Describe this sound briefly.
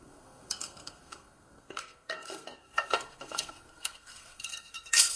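Scattered metal clinks and clatter of a wrench, loose bolts and the chrome rocker box cover being unbolted and lifted off a motorcycle V-twin's cylinder head, with a few louder clanks among lighter taps.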